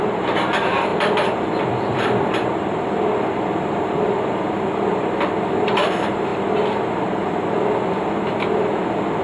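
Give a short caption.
Steady low electrical hum from workbench equipment.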